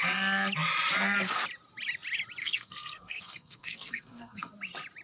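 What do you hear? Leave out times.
White domestic duck quacking loudly.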